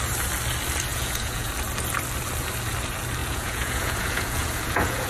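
Chicken thighs and fresh-tomato sauce sizzling steadily in a hot skillet with red wine just poured in. A short sharp click sounds about four and a half seconds in.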